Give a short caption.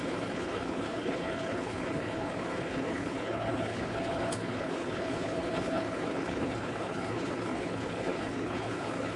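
Kubota M100GX tractor's diesel engine running steadily while the Terrain King KB2200 boom's hydraulics lift and fold the 60-inch rotary cutting head up for narrow transport.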